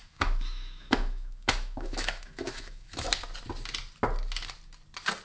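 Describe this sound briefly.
A deck of tarot cards being shuffled by hand: a run of short, irregular card slaps and snaps.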